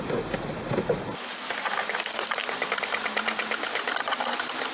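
A screwdriver clicking as it turns a screw in the plastic trim at the top of a car's glovebox opening: a fast, irregular run of sharp clicks, several a second. It starts after a low background rumble that cuts off about a second in.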